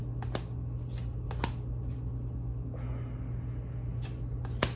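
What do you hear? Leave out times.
Trading cards from a Dragon Ball Super Card Game booster pack being handled one by one.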